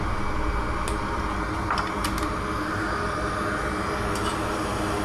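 A steady fan-like rushing noise that comes on suddenly, with a few light clicks of tools being handled at the bench.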